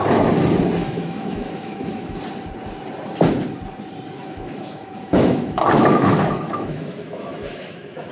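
Bowling ball rolling down a wooden lane with a low rumble, then crashing into the pins about three seconds in. A second loud crash and clatter of pins and machinery follows about two seconds later.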